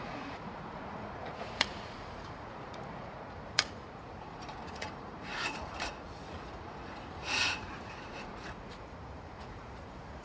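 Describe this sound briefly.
Scattered sharp clicks and light rubbing of metal poles being fitted into a folding camp table frame, over a steady background hiss.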